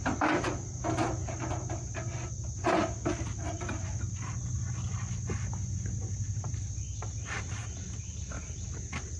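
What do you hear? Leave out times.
Coleman propane camp stove being packed away: scattered handling clicks and knocks.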